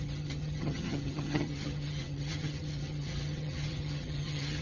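Steady low hum inside a car's cabin, with two short low sounds about a second and one and a half seconds in.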